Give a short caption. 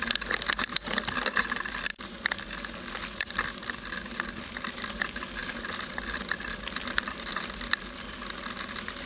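Steady wind rush and rolling noise of a moving bicycle on a handheld camera's microphone, with a deep rumble from the wind on the mic.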